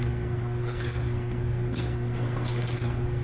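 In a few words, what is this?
poker chips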